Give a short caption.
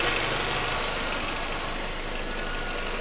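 2004 Volkswagen Jetta's 1.8-litre four-cylinder engine idling steadily.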